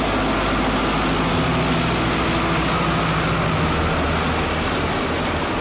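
Zetor Forterra 140 HSX tractor engine running steadily under load as it pulls a Claas Variant 460 RC round baler through straw, heard close up together with the working baler.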